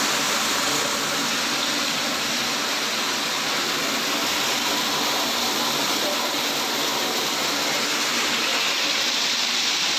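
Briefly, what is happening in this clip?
Hydropower turbine and generator running: a loud, steady roar of machinery and rushing water, with a faint steady hum underneath.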